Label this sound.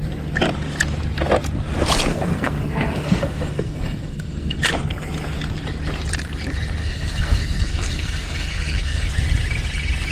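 kayak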